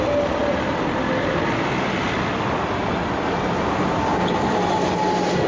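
Old articulated city bus driving past close by amid steady street traffic, loudest near the end as it goes by, with a faint steady whine from its drive.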